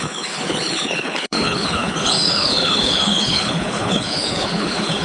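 Outdoor street and harbour ambience: a steady low background hum with birds chirping in short, repeated calls, mostly in the second half. The sound cuts out for an instant about one and a half seconds in.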